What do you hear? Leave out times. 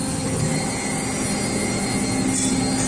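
CNC router spindle cutting an aluminium composite panel: a steady high-pitched whine with a hiss of cutting.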